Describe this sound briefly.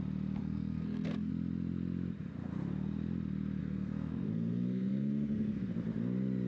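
Yamaha Tracer 900GT's 847 cc inline-three engine through an Akrapovic exhaust, under way on the road.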